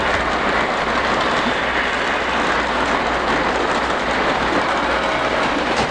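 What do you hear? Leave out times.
Lionel O-gauge model trains running on FasTrack: a steady rolling rumble and clatter of wheels over the track, with a low steady hum underneath.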